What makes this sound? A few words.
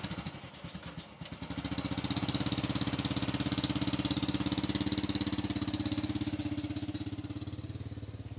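motorcycle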